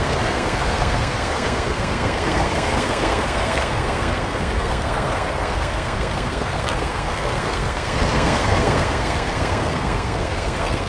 菓葉村, Huxi Township - On the bank
On the bank, Tide, Near the fishing port
Zoom H2n MS +XY